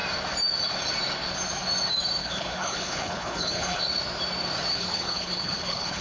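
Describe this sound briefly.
Shantui SD22 crawler bulldozer working with a diesel engine running steadily under load. Its steel tracks give off intermittent high squeals and clanks as it pushes dirt and rock.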